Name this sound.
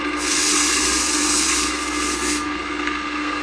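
lathe sanding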